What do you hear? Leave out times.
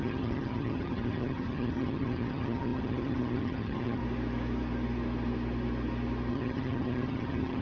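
Steady machine hum with a constant low tone, unchanging throughout.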